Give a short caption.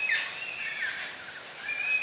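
Birds calling.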